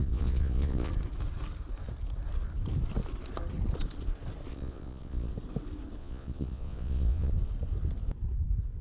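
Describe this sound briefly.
Mountain bike riding over dry, rocky dirt singletrack, heard through a GoPro's microphone: wind buffets the mic, tyres crunch on dirt, and the bike clatters and knocks over bumps.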